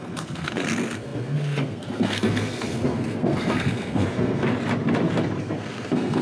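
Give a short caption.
Passenger train running through a station yard, heard from inside the carriage: a steady rumble of wheels on rails with irregular clatter and knocks as the wheels cross joints and switches.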